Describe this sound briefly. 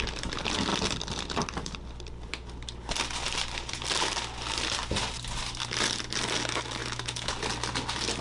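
Clear cellophane bags crinkling as bagels packed in them are handled and shifted about in a plastic display bin.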